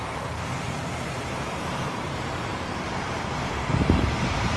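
Steady rushing noise of a strong windstorm, with gusts buffeting the microphone from about four seconds in.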